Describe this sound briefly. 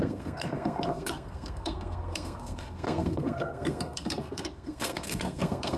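Steam waggon regulator valve assembly being dismantled by hand with a spanner: irregular metal clinks, knocks and scraping as the tool and parts are worked and moved.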